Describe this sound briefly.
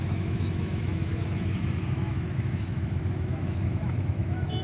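A truck's engine idling close by.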